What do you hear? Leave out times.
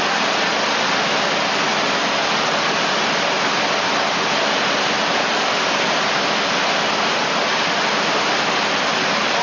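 Roto-Flex plastic-film printing press running steadily, a loud even machine noise with a faint hum, as printed milk-pouch film winds onto rolls.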